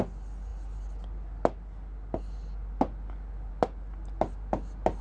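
About eight light, sharp taps of a pen on a writing surface, irregularly spaced, over a steady low electrical hum.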